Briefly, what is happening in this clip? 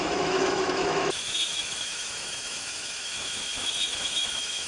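Wood lathe running while a hand turning tool scrapes along the spinning wooden blank, the tool sliding on a tool rest freshly rubbed with wax paper.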